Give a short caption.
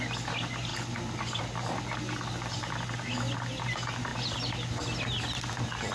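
Young chickens peeping and chirping continuously, over a steady low hum.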